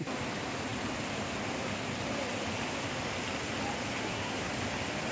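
Steady rush of running water flowing through a spring-fed fish pond.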